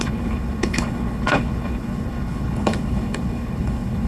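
Light clicks and taps of small pieces being handled on a plastic toy playset, a handful of separate ticks with the loudest about one and a half seconds in.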